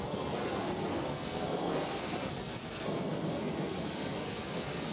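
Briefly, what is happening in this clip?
Thunder from a lightning strike.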